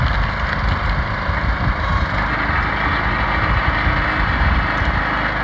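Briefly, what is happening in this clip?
Engine of a hydraulic log splitter running steadily while the ram forces rounds through the wedge, the wood creaking and splitting apart.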